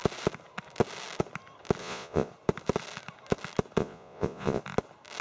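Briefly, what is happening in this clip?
Aerial firework shells bursting.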